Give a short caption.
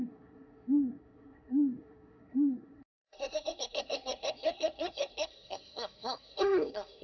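Owl calls.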